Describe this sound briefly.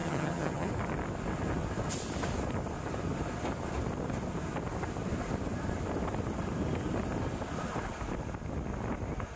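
Kolkata suburban EMU local train running past close by: a steady, loud rumble of its wheels on the rails.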